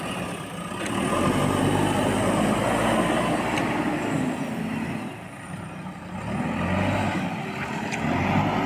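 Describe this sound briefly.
JCB 4DX backhoe loader's diesel engine working under load, revving up and easing off in repeated cycles as the front bucket digs into the sand pile and lifts.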